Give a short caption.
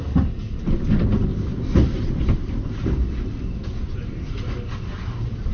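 Underground metro train running in its tunnel.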